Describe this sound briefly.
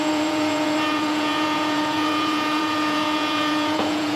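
Homemade plywood spindle sander running steadily with a constant motor hum.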